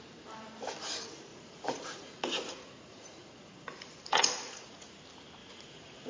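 Slices of grilled meat being tossed and mixed in a metal bowl: a handful of short scraping, rubbing sounds against the bowl, the loudest about four seconds in.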